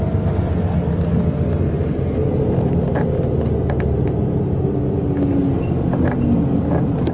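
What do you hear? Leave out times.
Inside a Scania L94UB single-deck bus on the move: its 9-litre five-cylinder diesel engine and ZF automatic gearbox run steadily, and the whine falls in pitch as the bus slows. A few short rattles and clicks come from the cabin.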